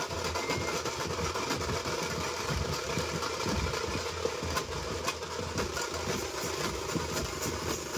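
A South Indian funeral drum troupe plays fast, continuous drumming: large bass drums struck with sticks under a dense patter of smaller stick-played drums.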